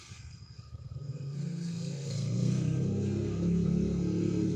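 RC scale crawler jeep driving, its motor sound swelling into louder, engine-like revving about two and a half seconds in.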